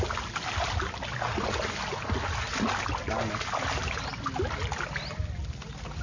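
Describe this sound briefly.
Bare feet wading through shallow water: an irregular run of splashing steps from two people walking.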